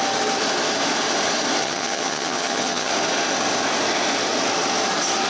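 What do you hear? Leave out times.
Steady rushing noise of commercial kitchen equipment.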